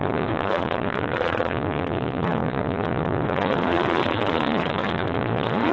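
Massed motorcycle engines running together in a 'motorcycle orchestra', revved up and let fall back twice in the second half.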